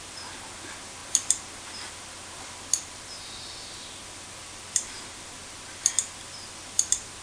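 Computer mouse clicking: scattered single clicks and quick pairs of clicks, over a faint steady low hum.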